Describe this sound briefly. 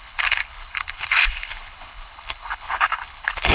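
White-throated sparrows pecking sunflower seeds out of the snow close up: irregular crunches, taps and scratches in short clusters.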